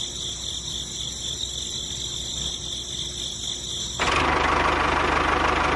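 Small electric motor of a homemade model tractor running with a steady high whine. About four and a half seconds in, the sound jumps to a louder, rougher engine-like running with a fast low pulse.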